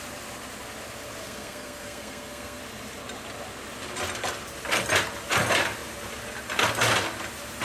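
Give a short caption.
Diesel engine of a Komatsu crawler excavator running steadily while digging.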